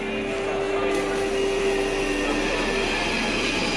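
London Underground Northern line train in a station, its wheels squealing on the rails. A high-pitched whine comes in suddenly about a second in.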